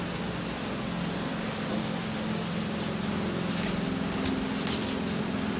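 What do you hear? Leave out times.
Steady mechanical hum, like a fan or cooler running.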